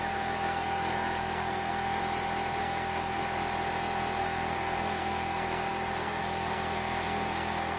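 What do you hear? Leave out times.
The 800 W spindle of a CNC 3020 router runs at about 20,000 rpm with a 0.093-inch four-flute end mill, facing off a 1-inch round of 6061 aluminium held in the fourth-axis chuck.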